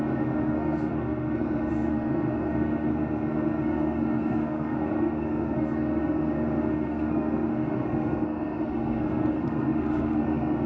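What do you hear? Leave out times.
Steady roar of a twin-jet airliner's engines and airflow heard inside the passenger cabin during the climb after takeoff, with a constant low two-note hum.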